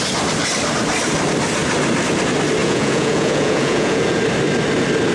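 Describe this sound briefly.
Double-headed Victorian Railways R-class steam train passing.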